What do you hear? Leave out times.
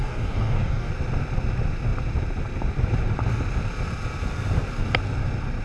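Kawasaki motorcycle riding along a gravel road: the engine runs steadily, its pitch drifting a little with the throttle, under heavy wind noise buffeting the microphone.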